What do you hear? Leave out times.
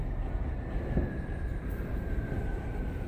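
Toei Mita Line 6500 series train heard from inside its rear cab, rumbling as it brakes to a stop at a platform.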